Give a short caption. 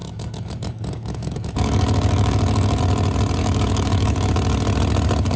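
A drag-racing car's engine at full throttle on a pass.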